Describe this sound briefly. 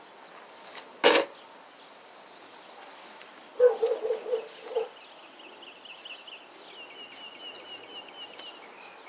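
A dog barking in short bursts of three or four barks, five or so times, while small birds chirp high and steadily throughout.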